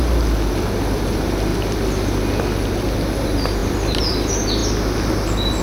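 Steady hiss and roar of a small canister gas camping stove burning under a frying pan, with a faint tap or two of a wooden spatula in the pan. Birds chirp from about three and a half seconds in.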